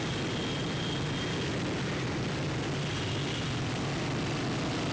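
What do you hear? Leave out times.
Honda Win motorcycle running in dense motorbike traffic, heard from the rider's seat as a loud, even rush of noise over a low, steady engine drone.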